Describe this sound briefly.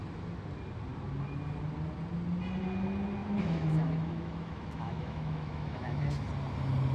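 Street traffic.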